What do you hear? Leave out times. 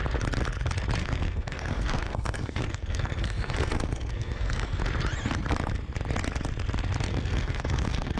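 Onboard-camera sound of a Traxxas RC truck running flat out on asphalt: a dense crackling rumble of tyre and gravel noise, chassis rattle and wind buffeting on the mic.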